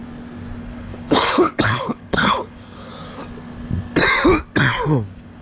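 A person coughing: five loud coughs in two bouts, three in quick succession and then two more about two seconds later.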